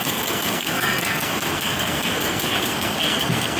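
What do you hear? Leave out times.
Hooves of a Colombian gaited horse at the trocha: a quick, even run of hoofbeats on packed sandy ground.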